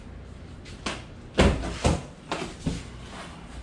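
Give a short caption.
A large cardboard box being opened by hand. There are a few long tearing, scraping rasps along its top.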